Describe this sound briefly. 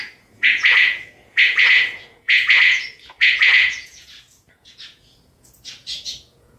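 Caged quail singing.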